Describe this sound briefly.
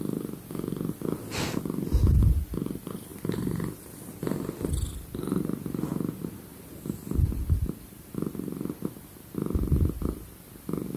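Persian cat purring faintly, a low rumble that comes in repeating pulses.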